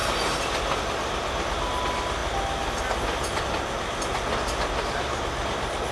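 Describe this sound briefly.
InterCity 125 high-speed train led by Class 43 power car 43150 coming into the platform.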